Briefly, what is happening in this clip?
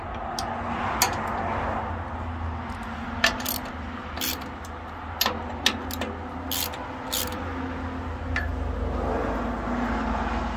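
Irregular sharp metallic clicks and clinks of a hand wrench working the blade-tracking adjustment bolts on a Thomas bandsaw mill's wheel housing.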